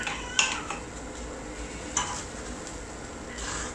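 Wooden spatula scraping and tapping against a non-stick appam pan a few times as a crispy coconut-milk appam is loosened and lifted out. The clicks are short and faint.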